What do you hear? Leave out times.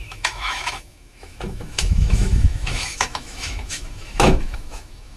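Scattered clicks and knocks with rustling and low thumps, as of things being handled and moved.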